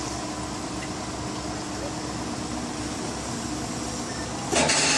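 Mobile crane's engine running steadily with an even hum during the lift. Near the end a sudden, louder, harsher noise breaks in.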